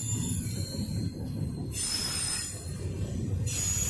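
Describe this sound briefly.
Double-stack intermodal freight train passing close by: a steady rumble of wheels on the rails with high-pitched wheel squeal.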